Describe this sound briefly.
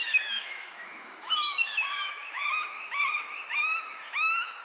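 Many birds chirping and trilling, a busy run of short repeated notes over a faint hiss.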